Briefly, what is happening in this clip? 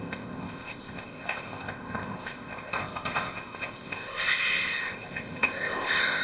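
Puppies yelping and squealing in rough play.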